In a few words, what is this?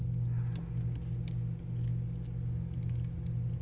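plastic parts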